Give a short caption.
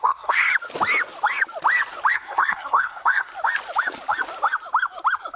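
A bird squawking loudly.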